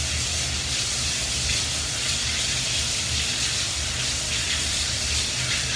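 Kitchen faucet running steadily, the stream splashing over hands being rubbed together under it and into the sink basin.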